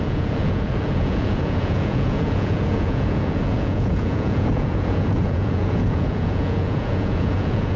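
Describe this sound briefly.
Steady road and engine noise of a car at highway speed, heard inside the cabin, with faint short higher sounds scattered through it.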